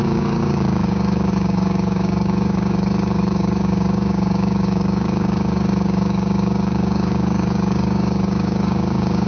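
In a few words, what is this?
outboard motor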